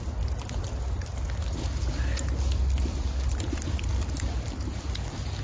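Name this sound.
wind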